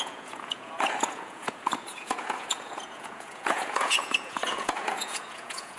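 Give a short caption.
Tennis ball struck by rackets and bouncing on a hard court during a rally.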